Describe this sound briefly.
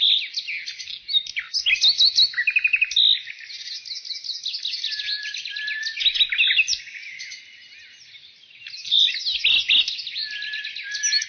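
Birdsong: a steady run of chirps, short whistles and rapid trills from songbirds, with no lower sounds underneath.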